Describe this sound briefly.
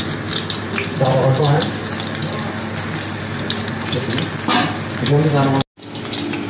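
Oil sizzling and crackling steadily in a kazan under meatballs.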